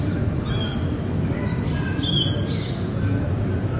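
Small birds chirping in short, high calls, several times, over a steady low background hum.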